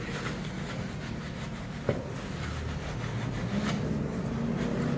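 Paper towel rubbing and crinkling against small stainless steel coffee pot lid parts as they are wiped clean with stainless steel cleaner, with a single sharp click about two seconds in over a low steady hum.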